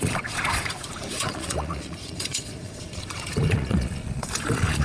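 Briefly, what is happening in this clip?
Water splashing and sloshing as a hooked flathead catfish thrashes at the surface beside the boat and is scooped into a landing net.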